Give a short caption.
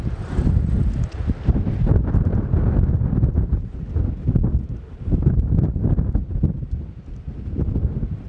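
Gusty storm wind buffeting the microphone: a rough low rumble that surges and eases.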